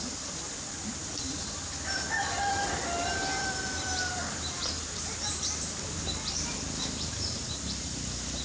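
A rooster crowing once, about two seconds in: a few short notes run into one long held note that sags slightly at the end. Scattered short high ticks and a faint low hum lie under it.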